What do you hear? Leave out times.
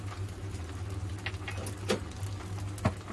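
Salted egg yolk frying gently over low heat, a soft sizzle while it is stirred in the pan, with a few sharp clicks of the utensil against the pan.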